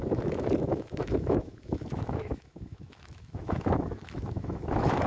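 Wind buffeting the microphone: a low, noisy rush that swells and drops away in several gusts.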